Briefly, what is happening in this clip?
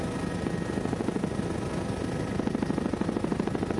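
Helicopter in flight, heard from inside the cabin: a loud, steady engine and rotor roar with a rapid blade chop and a steady high whine.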